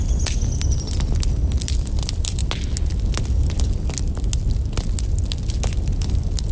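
Light crackling clicks, scattered irregularly, over a steady low rumble.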